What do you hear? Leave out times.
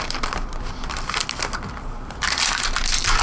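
Foil trading-card packs being torn open and crinkled by hand, with a stack of cards flipped and handled in between.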